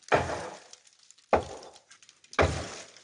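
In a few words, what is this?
impacts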